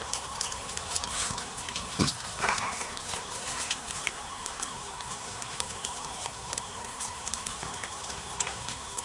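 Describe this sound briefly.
A ginger-and-white cat licking paste from a squeeze tube of Churu treat: faint, irregular wet licking and smacking clicks, with a few louder smacks.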